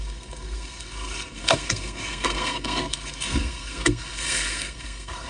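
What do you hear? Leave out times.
Handling of a cardboard pizza box, with eating: quiet rustling and scraping, with scattered clicks.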